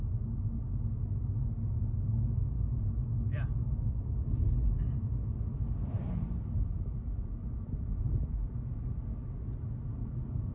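Steady low road and engine rumble inside a moving car's cabin, with a brief rise of noise about six seconds in as an oncoming vehicle passes.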